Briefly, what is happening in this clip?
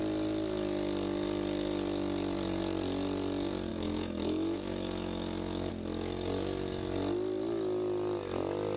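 A 110cc single-cylinder four-stroke pit bike engine running hard under load along a dirt trail.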